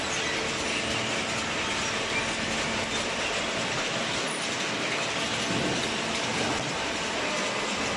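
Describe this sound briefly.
Steady mechanical rattle and hum of a chain conveyor running, carrying cardboard up into a horizontal hydraulic baler.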